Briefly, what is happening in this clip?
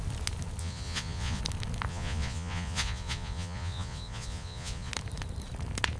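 Large wood fire crackling, with a steady low rumble of flames and many sharp pops. Faint short high chirps repeat in the background.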